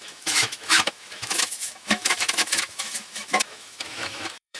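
Irregular light knocks, scrapes and rustles of hands handling equipment on a workbench, broken by a brief dropout about four and a half seconds in.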